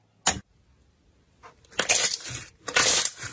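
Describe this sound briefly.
Wet slime squished and pressed by hands, making wet squelches and popping clicks.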